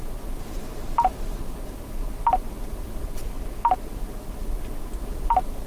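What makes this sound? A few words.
turn signal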